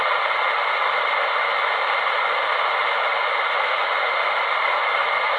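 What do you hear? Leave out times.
Static hiss from a 10-meter radio's speaker, tuned to upper sideband with no voice on the channel. The hiss is steady and has a faint steady whistle in it.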